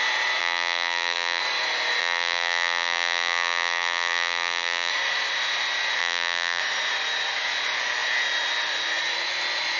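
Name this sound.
power brush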